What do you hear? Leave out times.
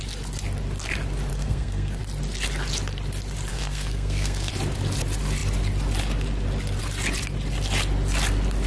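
Hands squishing, stretching and folding slime, giving a dense, irregular run of small wet clicks and pops.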